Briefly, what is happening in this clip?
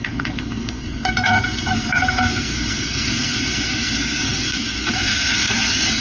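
Chef's knife cutting a carrot on a wooden cutting board. It starts with slow single slices.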